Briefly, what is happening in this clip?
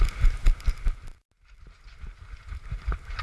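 Action camera on a running dog's harness jolting and rattling in its housing: a fast, uneven run of thumps with each stride.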